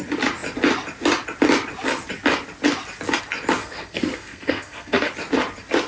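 Wet, close-up chewing with lip smacks, about three a second, as a mouthful of soft braised pork ribs and rice is eaten.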